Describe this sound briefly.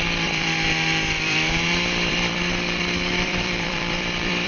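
Mitsubishi TL201 brush cutter's 20cc two-stroke engine revved up and held at high speed.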